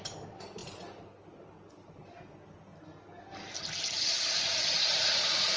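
Sel roti batter poured by hand into hot oil in a frying pan. The oil breaks into a loud, steady sizzle about three and a half seconds in. Before that come a few light clicks from hands scooping batter in a steel bowl.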